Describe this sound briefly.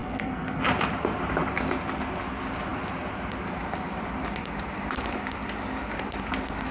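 Thin clear plastic wrap being handled and peeled off a cardboard box, crinkling and crackling in irregular snaps.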